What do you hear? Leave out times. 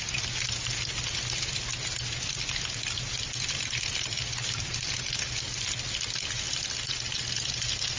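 Falling snow: a dense, even patter of tiny ticks as the flakes land, over a faint steady low hum.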